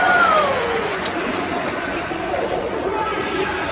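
A stadium public-address announcer's voice reading out the starting lineup, with one long drawn-out call that falls in pitch in the first second, over the steady murmur of a sparse crowd.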